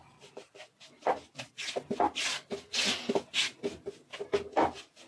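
Silicone spatula stirring and scraping thick besan roasting in ghee in a nonstick frying pan: irregular soft scraping strokes, some louder than others, with short pauses between them.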